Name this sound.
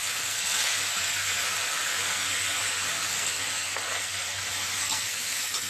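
frying food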